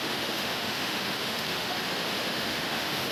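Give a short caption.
Heavy downpour: steady, even rain hiss, with a few sharper drop ticks now and then.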